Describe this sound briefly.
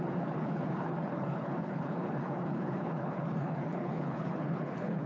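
Steady, unchanging cabin noise inside a Boeing 737-800 in flight: the rush of air along the fuselage and the hum of its CFM56 jet engines.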